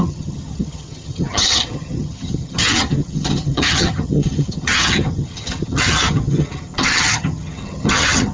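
Ratchet wrench clicking in short bursts about once a second as it is swung back and forth, loosening the 17 mm bolts that hold a truck's front recovery hooks.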